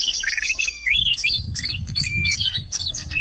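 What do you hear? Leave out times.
Bird-luring playback recording of bulbul calls mixed with small songbirds' chirps.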